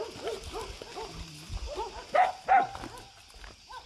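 Several dogs whining in quick rising-and-falling cries, with two loud barks a fraction of a second apart about halfway through.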